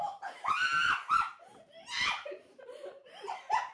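People laughing loudly and shrieking in a few high-pitched bursts, the loudest about a second in and just after two seconds.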